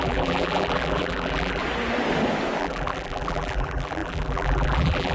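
Sea waves washing against a rocky shore, with wind buffeting the microphone; a louder surge about five seconds in.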